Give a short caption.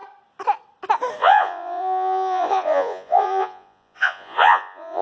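A toddler laughing and squealing in short bursts.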